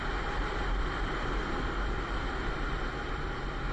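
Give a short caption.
Motorcycle engine running at a steady cruising speed with wind and road rumble, heard from a camera mounted on the moving bike.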